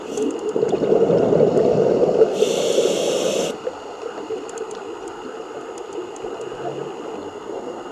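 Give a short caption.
Scuba diver breathing through a regulator underwater.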